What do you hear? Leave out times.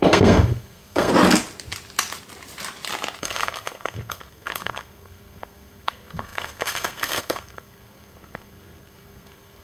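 Thin plastic packaging crinkling as it is handled, in short bursts.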